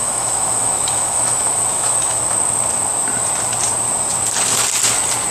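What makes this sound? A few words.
room tone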